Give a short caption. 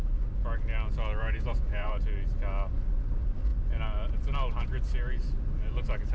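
Steady road and engine noise inside the cab of a Toyota LandCruiser 79 Series driving on a dirt road, loud and low.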